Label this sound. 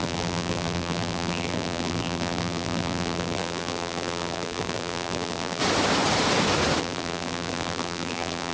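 stream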